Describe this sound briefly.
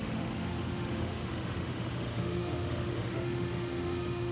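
Steady low hum with an even hiss of moving water from the pumps and filtration of reef aquarium tanks.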